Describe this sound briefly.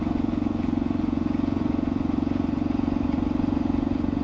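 Yamaha XT600's single-cylinder four-stroke engine running at a steady cruising speed, with no change in revs, mixed with wind rushing over the camera's microphone.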